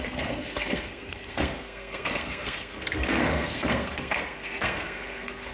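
Handling noise: scattered clicks and knocks, with a louder rustling scrape about two and a half seconds in.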